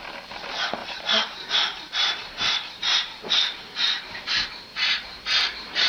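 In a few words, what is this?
cockatoo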